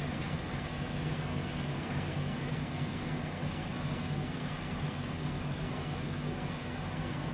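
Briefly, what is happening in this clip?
Steady low drone of idling engines with a constant hum.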